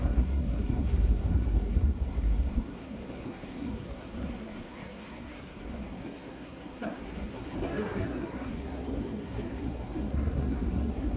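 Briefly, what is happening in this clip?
Rhaetian Railway Bernina Express train running on its narrow-gauge track, heard from aboard: a steady low rumble of wheels and carriage with a few sharp clicks.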